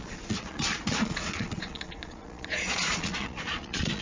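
A cat scrabbling inside an empty plastic cat-litter jug and climbing out of it: its claws scratch and tap irregularly on the hollow plastic, with a thump about four seconds in as it heaves itself over the rim.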